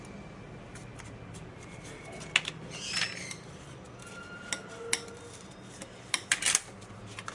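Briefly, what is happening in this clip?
Heavier-weight paper being folded and creased by hand.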